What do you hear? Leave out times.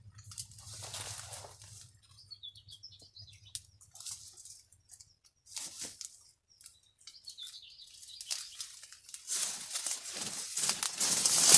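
Dry reed stalks and grass rustling and crackling as someone pushes through a dense reed bed. Short scattered rustles come first.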